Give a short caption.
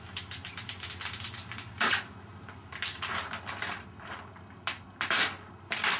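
Thin protective plastic film being peeled off a new iMac: irregular crackles and snaps, with a few longer rustling stretches as larger pieces pull away.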